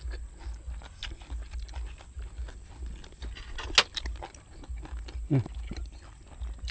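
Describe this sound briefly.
Close-up eating sounds: chewing, lip-smacking and small crunches as two people eat papaya salad, raw vegetables and grilled meat by hand, with many small mouth clicks and a few louder snaps.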